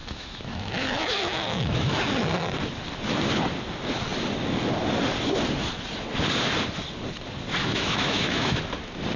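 Sleeping bag zipper being pulled open in several rasping strokes, with the bag's shell rustling as it is pushed aside.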